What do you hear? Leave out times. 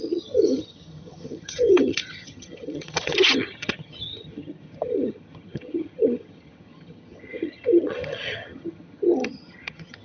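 Domestic pigeons cooing over and over, low falling coos following one another.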